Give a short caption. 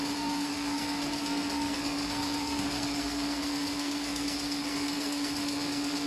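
A 6.5-metre-wide automatic chain link fence machine running: a steady motor hum with a high whine over even machine noise.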